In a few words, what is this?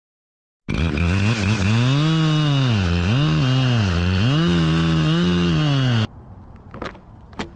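chainsaw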